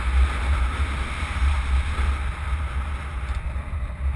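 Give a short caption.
Wind rushing over a helmet-mounted camera's microphone at speed, a steady rush with heavy low buffeting.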